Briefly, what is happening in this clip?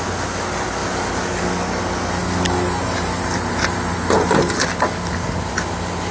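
Driver's door of a 1998 Subaru Forester being opened.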